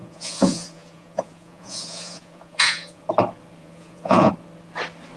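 Spatula scraping and knocking against a metal mixing bowl while stirring stiff salt dough that is starting to come together. A few separate scrapes and taps, the loudest about four seconds in.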